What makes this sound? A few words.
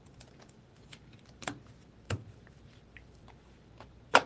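trading cards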